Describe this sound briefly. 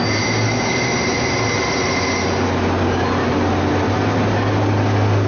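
2010 Haas ST30 CNC lathe turning a metal workpiece: a steady machining noise with high whining tones and a low hum that change pitch in steps several times.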